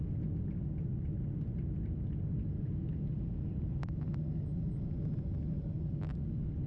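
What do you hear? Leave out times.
Cabin sound of a Boeing 747-400 on its takeoff roll: a loud, steady rumble of the engines at takeoff power and the wheels on the runway.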